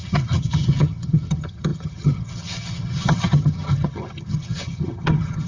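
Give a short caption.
Plastic engine air filter housing being handled and fitted: a string of sharp clicks and knocks.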